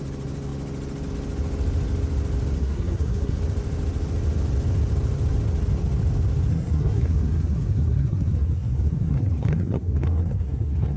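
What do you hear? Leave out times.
Helicopter rotor and engine noise heard from inside the cabin.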